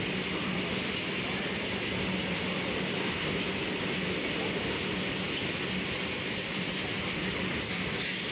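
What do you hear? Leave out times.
Long freight train of open-top steel wagons passing at speed.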